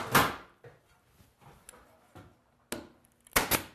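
Pneumatic nail gun firing small nails through crown molding into a wooden cabinet case: sharp shots, two at the start and three more close together near the end.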